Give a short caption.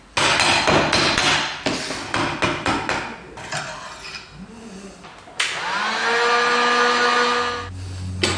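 Hand tools knocking and tapping on the metal parts of a vintage Vespa rear shock absorber held in a bench vise.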